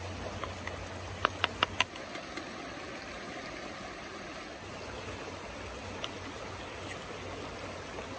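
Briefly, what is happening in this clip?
A rocky forest stream rushing steadily over stones.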